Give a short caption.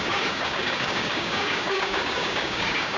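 Diesel freight train passing close by.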